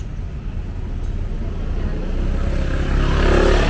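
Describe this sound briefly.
City street traffic: a steady low rumble with several vehicles passing close by.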